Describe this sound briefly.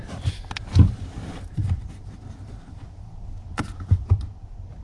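A run of irregular clunks and knocks as a 2019 Mustang GT's stock pedal is pulled and worked by hand, the pedal cover holding on firmly.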